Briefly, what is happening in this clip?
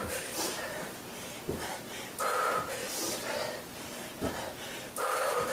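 A woman breathing hard from exertion.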